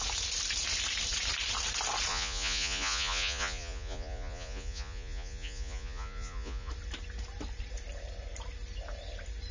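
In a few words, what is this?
water splashing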